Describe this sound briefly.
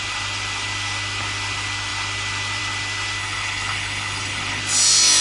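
Table saw starting up and running.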